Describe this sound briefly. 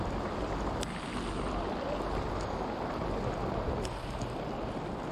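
Steady rain, with a low rumble of wind on the microphone and a few sharp ticks scattered through it.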